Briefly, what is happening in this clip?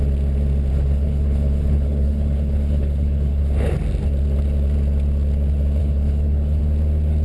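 Reliant Rialto's small four-cylinder engine pulling at low speed, heard from inside the car: its note climbs.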